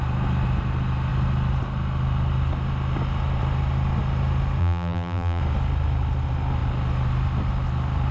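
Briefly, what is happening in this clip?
Triumph motorcycle engine running steadily at cruising speed, with wind noise on the microphone.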